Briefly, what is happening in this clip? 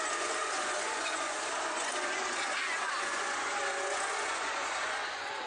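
Several farm tractors' diesel engines running under load as they pull harrows through dry soil, with people's voices heard over them at times.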